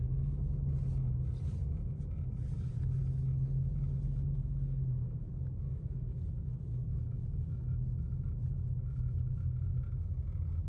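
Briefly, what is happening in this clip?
Car driving on a snow-covered road, heard from inside the cabin: a steady low rumble of engine and tyres.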